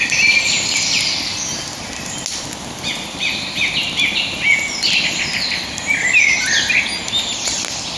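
Many short, high chirps coming irregularly, with two sharp campfire pops, about two and a half seconds in and again near the end.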